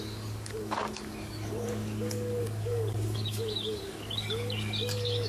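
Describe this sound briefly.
Birds singing and chirping around a pond.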